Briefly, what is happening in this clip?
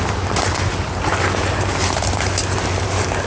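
Footsteps pushing through dry grass and bramble, dry stems and twigs crackling and snapping with many sharp clicks.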